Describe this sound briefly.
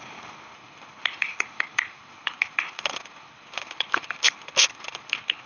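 A long series of short, sharp clicks and taps, irregular and often in quick clusters.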